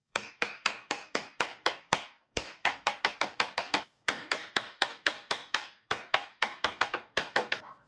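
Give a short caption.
Hammer striking a solid-wood door frame, driving the rails and stiles together around the raised panel to seat the joints.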